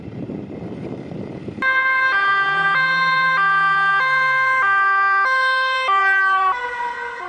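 Dutch police Volkswagen Touran's two-tone siren, starting suddenly a little over a second in and alternating between a high and a low tone roughly every half second. Near the end it drops in pitch and gets quieter as the car passes and pulls away. Before the siren there is a rushing noise of wind and road rumble.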